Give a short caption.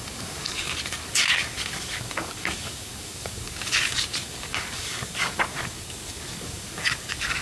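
Magazine pages being turned by hand: a series of short, faint paper rustles and swishes.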